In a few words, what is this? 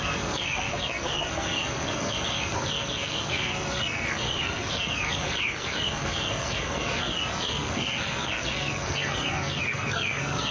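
birds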